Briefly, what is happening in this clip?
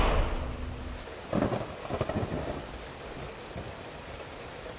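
A thunderstorm.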